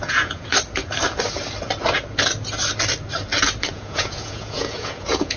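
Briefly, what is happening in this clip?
Scissors snipping through the fabric of a Wellensteyn Schneezauber jacket: many short, quiet, irregular cuts.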